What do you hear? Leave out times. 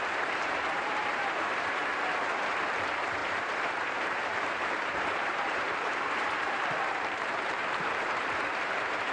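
Large audience applauding steadily, with a few voices calling out over the clapping.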